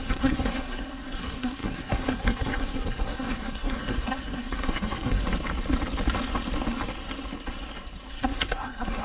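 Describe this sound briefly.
Mountain bike descending a steep, rocky downhill trail: tyres, chain and frame rattling over rocks, with a steady low rumble of wind on the camera microphone.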